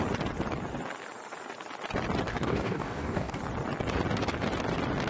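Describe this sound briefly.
Wind blowing over the microphone of a bass boat running at speed, over the rush of water along the hull.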